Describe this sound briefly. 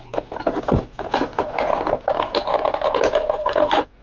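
Action-figure packaging being handled: cardboard box and plastic insert rustling, scraping and crinkling, with many sharp clicks and snaps, in irregular bursts as the toy is worked loose.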